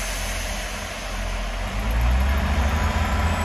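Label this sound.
diesel train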